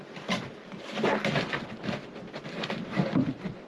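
PVC pipe fitting being pushed and worked into a tight rubber seal in the top of a plastic jerrycan: scraping and squeaking of rubber and plastic, with a few sharp knocks, the loudest about three seconds in.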